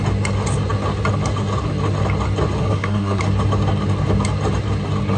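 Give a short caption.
Candy Smart front-loading washing machine tumbling a wash load: the drum motor hums steadily while the wet laundry and suds slosh and click inside the drum.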